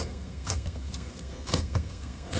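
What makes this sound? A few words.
slime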